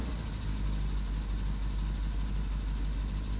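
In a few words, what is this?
car engine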